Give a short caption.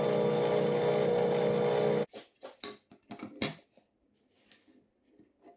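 A few light pencil and handling taps.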